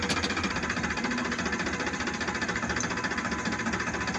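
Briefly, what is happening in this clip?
Farm tractor's diesel engine running steadily near idle.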